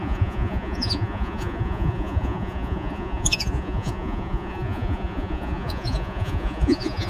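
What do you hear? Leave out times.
Ground squirrels giving short high chirps and squeaks, scattered through, over a steady low rumble, with small clicks here and there.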